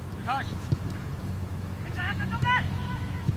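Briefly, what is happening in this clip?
Distant voices calling across an open soccer field over a steady low outdoor rumble.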